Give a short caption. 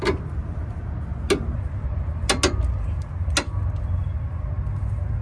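Small metal clicks and clinks of a sway bar end link's washer, nut and threaded stud being handled and fitted by hand, scattered through a steady low background rumble. The last clicks come from a ratchet and wrench being set on the link's nut.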